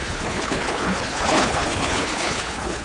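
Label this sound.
waves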